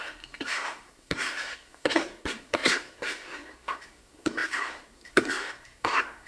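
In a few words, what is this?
spoon scraping bowl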